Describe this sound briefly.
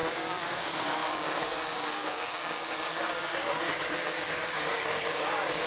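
Engines of several 1600cc off-road race buggies running hard on a dirt track, revving up and down as they pass through the corners.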